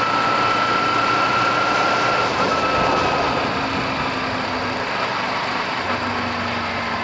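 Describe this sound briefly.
Kawasaki Ninja 250R's parallel-twin engine running while riding at low speed, heard from a bike-mounted camera with wind noise.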